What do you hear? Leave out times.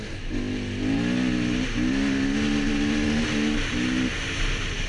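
Dirt bike engine running under way, its pitch rising and falling repeatedly as the throttle is opened and closed.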